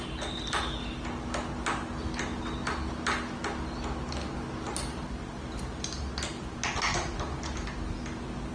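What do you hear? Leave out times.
Irregular light clicks and ticks of a new string being wound onto a tuner at a 12-string guitar's slotted headstock, the string held in the slot while the tuner is turned with a winder. A few sharper clicks stand out.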